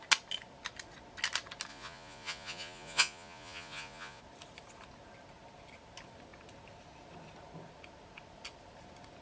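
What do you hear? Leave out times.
Hard plastic parts of a vintage G1 Transformers toy clicking and clattering as it is handled.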